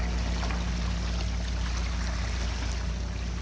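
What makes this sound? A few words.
waves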